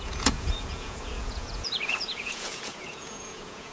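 Honey bees buzzing around a hive. A low rumble runs for the first two seconds, there is one sharp click about half a second in, and a bird chirps a few times about two seconds in.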